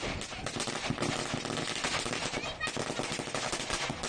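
A string of firecrackers going off on the ground: a rapid, irregular run of many small bangs each second, starting suddenly.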